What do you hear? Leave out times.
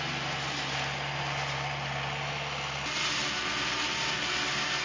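Bobcat skid steer's diesel engine running steadily under load while its hydraulic motor turns a finish mower through a PTO shaft, cutting grass.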